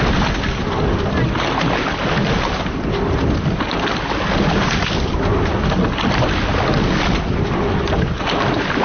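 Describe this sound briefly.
Quad scull being rowed at a steady rate.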